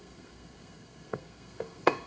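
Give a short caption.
Wooden spoon knocking against a glass mixing bowl while stirring mashed potatoes. There are about seven sharp, irregular knocks.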